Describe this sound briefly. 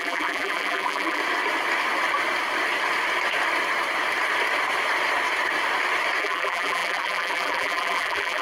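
Steady rain falling, an even hiss dotted with the sharp ticks of single drops; no thunder.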